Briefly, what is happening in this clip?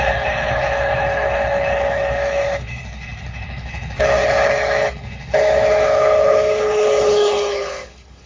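CP 2816's steam chime whistle blowing as the train rolls past with a steady low rumble.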